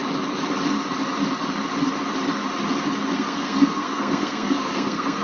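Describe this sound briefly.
Vitamix 750 blender motor running steadily at low speed (variable 3), blending potato into hot soup in the container with an even hum.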